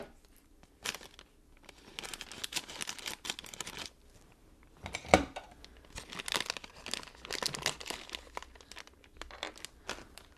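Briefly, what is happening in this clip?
Clear plastic LEGO parts bag crinkling as it is handled and transparent orange pieces are picked out of it, with a few sharp clicks of plastic pieces.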